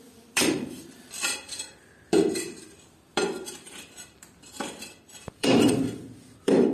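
A metal bar chipping at a crumbling masonry wall: about ten sharp knocks, irregularly spaced at roughly one a second.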